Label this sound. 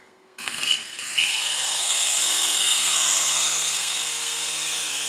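toy helicopter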